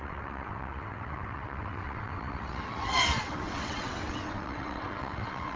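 Cheerson CX-30S mini quadcopter's propellers whining briefly as it flies close past about three seconds in, the pitch dropping as it goes by, over a steady low rumble.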